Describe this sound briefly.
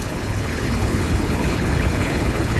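Road traffic noise, a steady low rumble.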